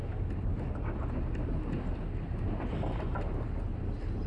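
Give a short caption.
Wind buffeting the microphone on a boat at sea: a steady low rumble.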